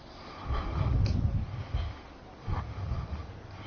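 Low rumbling noise on the microphone in two bursts, a longer one about a second in and a shorter one near three seconds.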